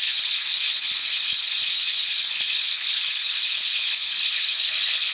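Pressure cooker on a gas burner at full flame, letting off steam in a steady, loud hiss.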